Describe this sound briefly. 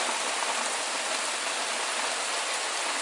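Heavy rain falling steadily: an even, unbroken hiss with faint fine drop ticks and no thunder.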